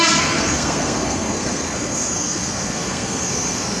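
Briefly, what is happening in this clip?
Steady background noise of road traffic.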